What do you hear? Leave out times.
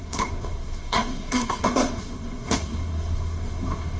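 Metal slotted spatula stirring chopped capsicum and onion in curd in a metal kadai, knocking and scraping against the pan in about ten irregular light clicks.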